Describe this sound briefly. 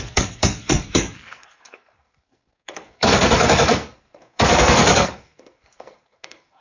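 Automatic weapon fire.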